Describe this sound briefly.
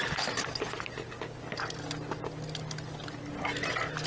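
Handling noise: scattered light clicks and clinks, as hard plastic test pieces and the camera are moved in the hand.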